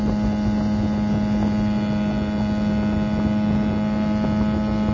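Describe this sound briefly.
Small tiller-steered outboard motor running at a steady high speed, a constant engine drone mixed with wind noise on the microphone.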